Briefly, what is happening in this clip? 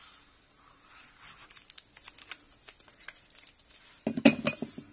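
Paper and cardstock being handled while designer paper is glued into a folded card.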